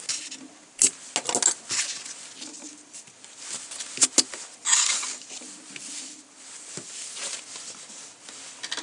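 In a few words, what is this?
sewing machine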